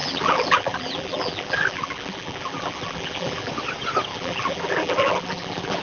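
Domestic hens clucking as they feed, with chicks peeping in a run of short, high calls and a few sharp clicks about half a second in.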